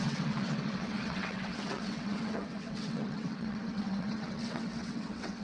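A steady engine-like hum runs throughout, with scattered short knocks and scrapes as a portable toilet's seat and bowl are wiped clean.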